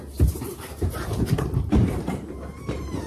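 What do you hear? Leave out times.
A small dog whining at an arriving visitor.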